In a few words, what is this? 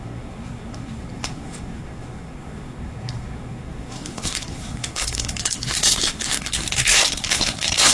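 card pack wrapper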